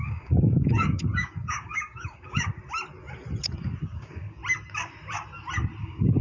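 Greyhound yelping and whining in quick, high-pitched bursts: an excited dog held back at the start of a lure run. Bursts of low rumble come about half a second in and again near the end.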